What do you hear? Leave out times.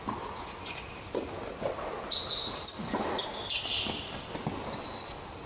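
Tennis rally on a hard indoor court: a string of racquet-on-ball hits and ball bounces, about seven sharp knocks.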